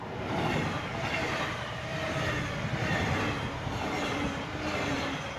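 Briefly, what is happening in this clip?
DB Regio double-deck regional express train with a class 146 electric locomotive approaching and passing close at speed.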